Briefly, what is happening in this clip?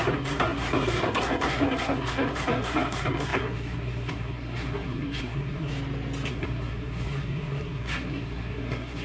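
Hand tools working the hood hinge bolts on a pickup truck.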